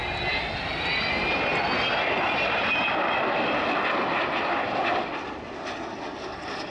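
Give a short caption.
Avro Vulcan B2's four Rolls-Royce Olympus turbojets on a low flypast.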